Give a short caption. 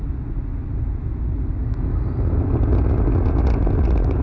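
Falcon 9 first stage's nine Merlin engines during ascent.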